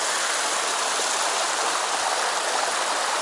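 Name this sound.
stream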